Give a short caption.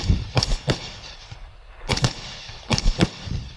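Rapid, irregular volley of rifle shots from several shooters at once, about twenty shots in clusters, each crack trailing off in an echo.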